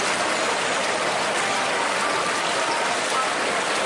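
Steady rushing and splashing of pool water as swimmers race freestyle.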